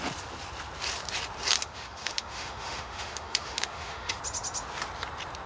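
Black corrugated plastic pipe being pushed by hand down into a hole in the soil, giving irregular small clicks, scrapes and crackles over a steady low rumble.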